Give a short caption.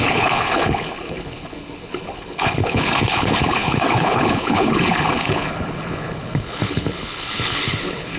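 Hooked brown trout splashing and thrashing at the river's surface while it fights the line, in two spells of splashing with a quieter stretch between.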